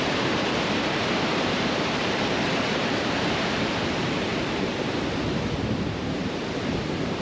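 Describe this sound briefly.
Great Falls of the Androscoggin River in heavy flow.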